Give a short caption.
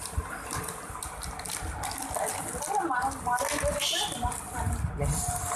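Plastic packaging and a foam wrapping sheet rustling and crinkling as they are handled, with scattered clicks and taps.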